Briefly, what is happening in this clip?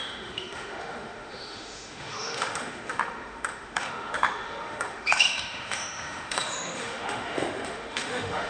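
Table tennis ball clicking off the bats and bouncing on the table through a series of rallies, many hits with a short ringing ping, in a gym hall.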